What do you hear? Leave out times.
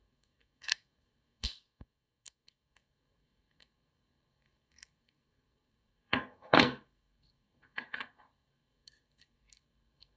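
Sharp metallic clicks of 1/4-inch hex bits being pushed into and pulled out of a black knurled bit-holder adapter, scattered irregularly a dozen or so times.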